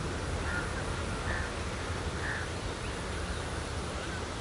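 Open-air ambience: a steady low rumble and hiss, with three short bird calls about one, two and almost two and a half seconds in.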